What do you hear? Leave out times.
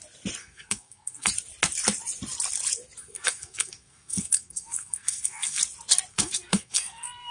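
Hands slapping, squeezing and packing wet mud around the rim of a dug hole: irregular sharp wet slaps and squelches.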